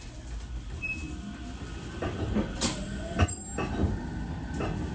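A JR 313 series electric train running, its wheels on the rails and its motors whining. The whine climbs in pitch through the second half as the train speeds up, with several sharp clacks from the wheels.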